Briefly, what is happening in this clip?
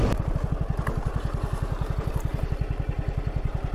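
Motorcycle engine running along with wind noise.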